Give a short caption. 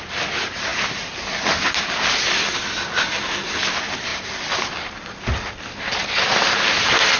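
Paper towel crinkling and rubbing as gloved hands wipe spilled dye off a leather-dye bottle.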